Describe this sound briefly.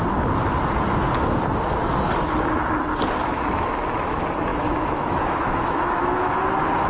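Kaabo Wolf King GT electric scooter ridden at speed.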